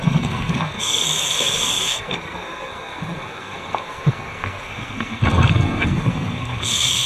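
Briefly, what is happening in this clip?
Scuba breathing heard underwater through a diving regulator: short hissing inhales alternate with low rumbling bursts of exhaled bubbles, a few times over the stretch. A few sharp clicks come early on.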